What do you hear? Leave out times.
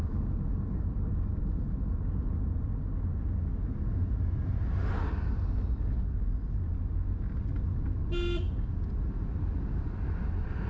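Steady low rumble of a car driving on a paved road, heard from inside the car.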